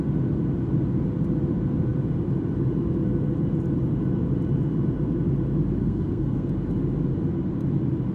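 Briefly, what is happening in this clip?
Jet airliner cabin noise in flight: a steady, mostly deep drone of engines and rushing air, with faint steady tones above it.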